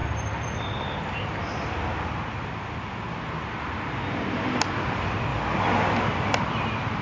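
Gasoline being poured from a can into a lawn mower's fuel tank, a steady rushing pour that swells a little past the middle, with two sharp clicks, over a steady low hum.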